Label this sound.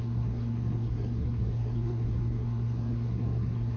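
bus engine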